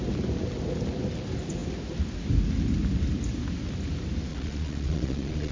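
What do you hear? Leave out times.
Low rumbling noise that swells and eases.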